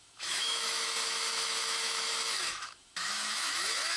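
An electric RC drift car motor and drivetrain spinning freely at full throttle with its direction reversed in the ESC, a steady high whine that winds down about 2.5 s in. The lower top RPM in reverse comes from the motor's timing not being accounted for when the ESC reverses it. After a brief pause the motor spins up again in its standard direction with a rising whine.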